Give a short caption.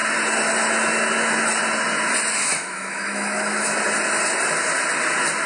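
Breville 510XL juice fountain's electric motor and spinning cutting disc running with a loud, steady whir.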